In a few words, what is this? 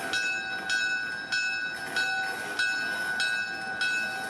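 locomotive bell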